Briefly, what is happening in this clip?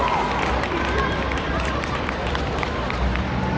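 Children's voices shouting on an outdoor football pitch as a goal goes in.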